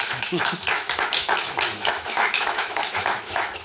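Audience applauding: a dense run of hand claps, with some voices mixed in.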